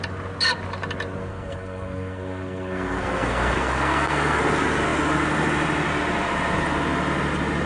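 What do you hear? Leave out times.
Sierra pickup's Duramax turbo-diesel engine running at low revs under load, its pitch stepping up and down a few times, while the tyres crunch over dirt and rocks.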